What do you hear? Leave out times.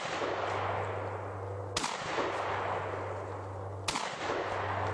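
Citadel 12-gauge semi-automatic shotgun firing Remington game loads.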